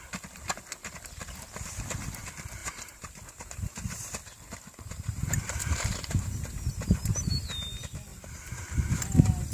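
Hoofbeats of a ridden Rocky Mountain Horse mare moving at a gait on grass and dirt, a steady run of soft thuds that grows louder in the second half.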